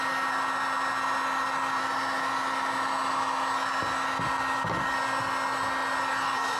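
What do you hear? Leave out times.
Cheap Harbor Freight heat gun running steadily, a motor and fan whine over a blowing hiss.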